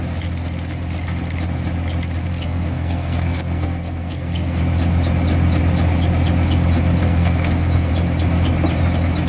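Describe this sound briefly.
Red Rhino 5000 mobile concrete crusher running steadily on its diesel engine, with a strong low hum.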